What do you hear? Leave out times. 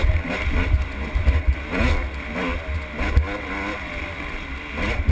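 Off-road motorcycle engine running hard, its pitch rising and falling as the throttle opens and closes, under a steady rushing noise.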